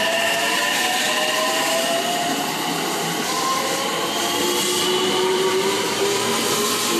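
JR West 225 series electric multiple unit pulling away along the platform: its inverter-driven traction motors give several whining tones that climb slowly in pitch as the train gathers speed, over the rumble of wheels on rail.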